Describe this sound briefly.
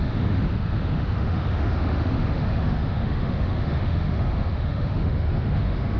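Passenger launch's engines running steadily at cruising speed, a loud, even drone, with wind blowing on the microphone.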